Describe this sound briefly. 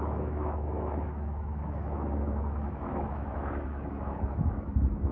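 An aircraft flying over.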